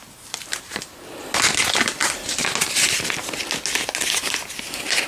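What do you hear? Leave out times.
Small plastic zip-lock parts bag crinkling as it is handled.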